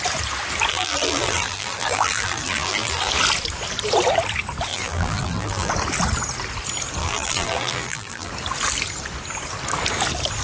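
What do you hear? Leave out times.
Kayak paddle strokes dipping and dripping in the water, soft and irregular, with faint high bird chirps now and then.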